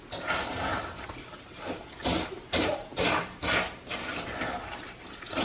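Stovetop stuffing mix, sour cream, cream of chicken soup and chicken broth being mixed by hand in a bowl: irregular wet mixing strokes, most of them around the middle.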